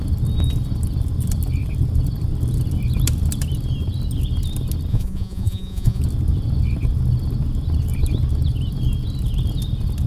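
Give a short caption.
Wood campfire burning with a steady low rumble of flame and frequent small crackles.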